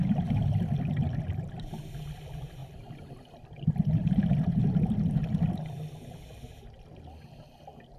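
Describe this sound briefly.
Scuba regulator breathing underwater.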